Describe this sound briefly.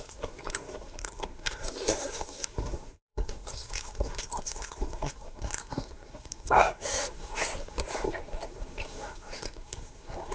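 Close-up chewing and eating sounds of a person eating mutton curry and khichdi with the hand: steady wet chewing, lip smacks and crunches packed closely together.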